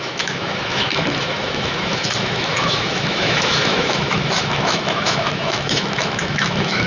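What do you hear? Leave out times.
Metal chopsticks clicking and tapping against a ceramic bowl in scattered, irregular clicks, with soft chewing of stir-fried greens between them.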